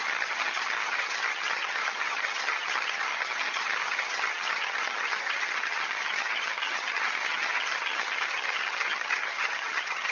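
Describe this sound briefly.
Steady applause from a crowd, many hands clapping at an even level.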